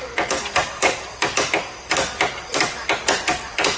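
Several hammers knocking in an uneven, overlapping rhythm, about four sharp strikes a second, as more than one person works on the house at once.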